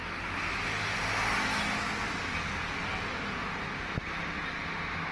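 A motor vehicle engine running steadily, with a continuous low hum and a background hiss of traffic-like noise. There is one sharp click about four seconds in.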